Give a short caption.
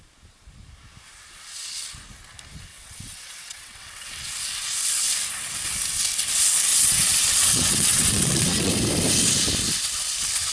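Grass skis running over dry grass.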